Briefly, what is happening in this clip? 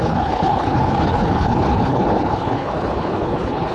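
Go-kart engine running hard at speed, its high, steady note wavering slightly up and down as the kart takes the curves.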